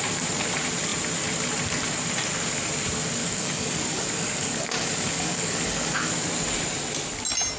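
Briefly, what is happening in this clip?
Water boiling steadily in an aluminium saucepan on a gas burner.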